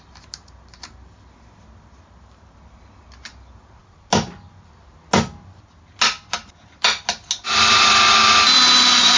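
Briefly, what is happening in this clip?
Workshop assembly sounds: a few sharp knocks of tools and parts being handled.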